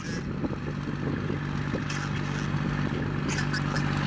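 A heavy vehicle's diesel engine running steadily, with scattered light clatter of debris being handled.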